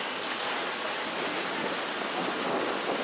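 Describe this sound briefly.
Steady rushing noise inside a moving bus with its windows open: wind through the windows blended with road noise, with no distinct engine note.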